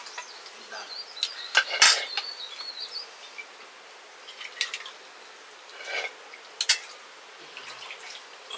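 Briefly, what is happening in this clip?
Dishes and utensils clinking and knocking, scattered short strikes through the whole stretch, with insects heard faintly behind at times.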